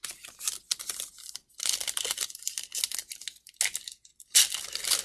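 Stiff football trading cards being handled and slid off one another by hand: a run of quick, irregular clicks and flicks, with a louder rustle near the end.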